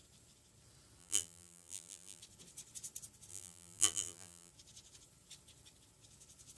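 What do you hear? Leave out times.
Watercolour brush brushing across textured paper in short scratchy strokes, with several sharp clicks and taps in between.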